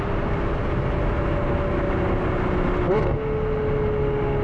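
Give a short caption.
Ferrari 812 GTS's 6.5-litre naturally aspirated V12 accelerating, heard from the driver's seat.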